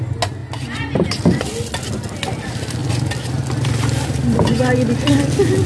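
Food frying in hot oil in a small pan, sizzling, while a metal utensil stirs and clinks against the pan.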